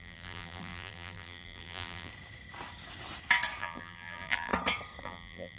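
A titanium camp pot being lifted off a cooking tripod's hook and handled, giving a few short metallic clinks about three and a half and nearly five seconds in, with light footsteps on grass. A steady faint high insect trill runs underneath.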